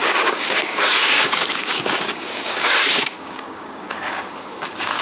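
Cardboard and packing material of a hard drive box being handled and pulled about, rustling and scraping. The two loudest stretches come about a second in and around two and a half seconds in, with small clicks and quieter rustling between and after.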